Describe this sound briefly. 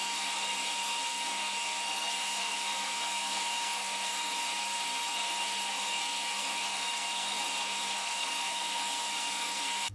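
Surface grinder running steadily.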